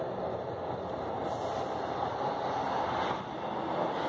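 Metro train running on the rails: a steady rumble of wheels and traction motors that grows slowly louder, then shifts abruptly about three and a half seconds in.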